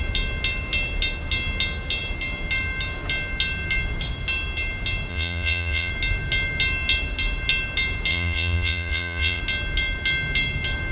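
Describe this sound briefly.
Canadian Pacific double-stack intermodal freight cars rolling past a level crossing: a steady rumble of wheels on rail, with the crossing bell ringing in rapid, even strokes over it throughout.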